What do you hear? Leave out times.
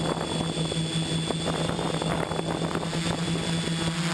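XAircraft X650 V4 quadcopter's electric motors and propellers droning steadily in flight.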